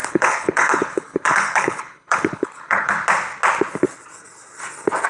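Chalk tapping and scratching on a blackboard as words are written in quick strokes, in bursts of rapid clicks with short pauses between them.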